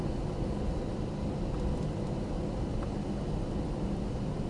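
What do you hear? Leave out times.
Cabin noise inside an Airbus A321-231 taxiing with its IAE V2500 turbofans at low power: a steady low rumble with a constant hum.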